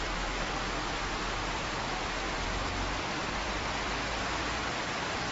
Soundscapes > Urban
Rainstorm and loud thunderclap on a French suburb. This recording has been made from the balcony of my flat, located in Nanterre (western suburbs of Paris, France). As it was the end of summer, a strong rainstorm came suddenly. I just had the time to set the recorder on the balcony : First, one can hear heavy rain with some cars passing by in the wet street, and at #00:57, a very loud thunderclap strikes on the left. Then, the storm continues, with more distant thunderclaps and rain becoming gradually lighter, while some vehicles and some passers by’s voices can be heard. Recorded in August 2025 with a Zoom H5studio (built-in XY microphones). Fade in/out applied in Audacity.